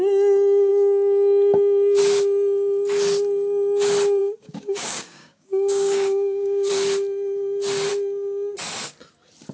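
Short hissing squirts of a hand spray bottle, about one a second, over a steady high hum. The hum slides up in pitch as it starts, breaks off for about a second midway, and stops near the end.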